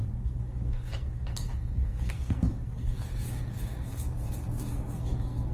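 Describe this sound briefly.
Baseball cards being flipped through by hand, one at a time: a faint papery sliding of card against card.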